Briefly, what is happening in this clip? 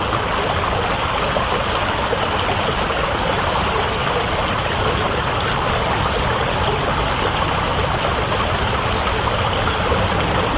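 Shallow stream flowing steadily across a concrete ford and past rocks: an even rush of running water.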